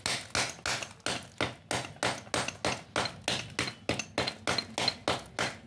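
Small hammer striking a pile of soft black slate pieces over and over, about three strikes a second, crushing the slate as it splits into layers.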